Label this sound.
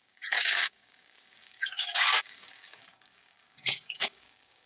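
plastic wrapper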